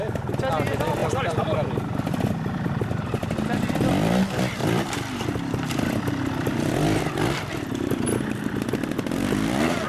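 Trials motorcycle engine being blipped and revved in short bursts as the bike climbs a rock step, with rises in pitch about halfway through and again near the end.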